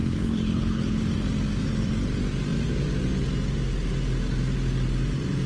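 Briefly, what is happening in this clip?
Sport motorcycle engine running at low revs with a steady low note while the bike rolls slowly.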